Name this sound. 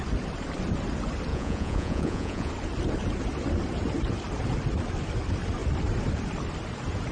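thunderstorm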